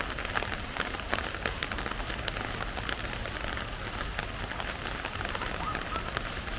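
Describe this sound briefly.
Steady rain falling, a constant wash of many small drop ticks.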